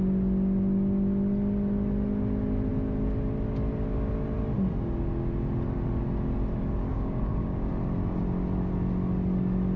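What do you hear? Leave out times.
VW Golf GTI TCR's turbocharged 2.0-litre four-cylinder pulling hard, heard from inside the cabin over tyre and road noise. Its pitch climbs slowly.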